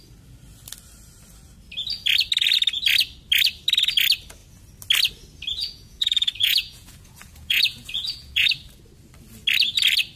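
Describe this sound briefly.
Caged female prenjak (a rufous-crowned tailorbird) calling.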